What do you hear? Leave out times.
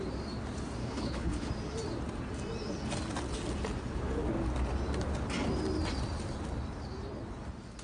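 Domestic pigeons cooing repeatedly in a loft, low rolling calls, with a few sharp clicks in between.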